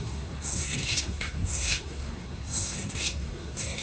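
Fabric scissors snipping through layers of quilting cotton and interfacing, trimming the seam allowance around a sewn tulip appliqué shape. Faint, short cuts about once a second, five in all.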